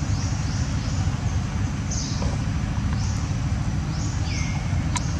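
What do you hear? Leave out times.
Outdoor ambience.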